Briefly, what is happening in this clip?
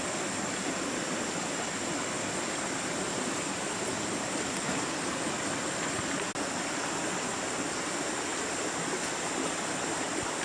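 Forest stream running over rocks: a steady, even rush of water, with a high-pitched pulsing tone held above it throughout.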